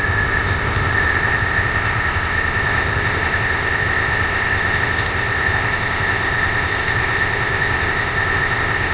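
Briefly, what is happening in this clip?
Turbocharged Ursus tractor engine running steadily under load while pulling a reversible plough through the soil.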